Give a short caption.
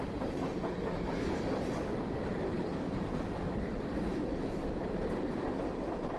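Empty covered hopper cars of a grain train rolling past at close range: a steady rumble and rattle, with the clickety-clack of wheels clicking over rail joints.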